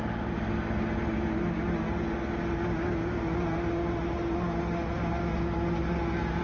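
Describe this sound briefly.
John Deere 4450 tractor's six-cylinder diesel running steadily under load, driving a John Deere 3970 forage chopper as it picks up and chops hay, with a constant whir from the chopper.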